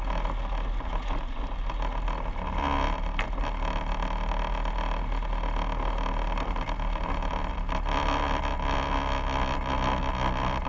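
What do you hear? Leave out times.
Quad bike engine running as the bike is ridden over a gravel track, its note shifting up and down a few times with the throttle, over a steady low rumble.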